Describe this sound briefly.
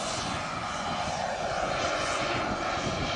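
Radio-controlled scale model jet's engine giving a steady rushing noise as the jet takes off and climbs away.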